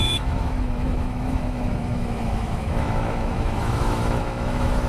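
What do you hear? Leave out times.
Motorcycle riding on the road.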